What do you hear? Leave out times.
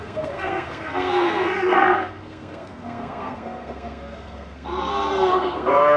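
Red Brahman heifers mooing.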